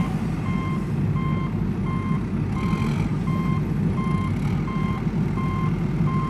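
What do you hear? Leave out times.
Truck reversing alarm beeping at an even pace, one steady tone repeated, over the steady low rumble of a heavy truck engine running.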